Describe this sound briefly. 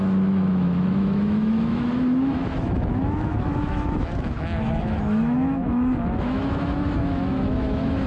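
Drift car engines revving up and down over and over under hard throttle, with tyres squealing and skidding through the slides.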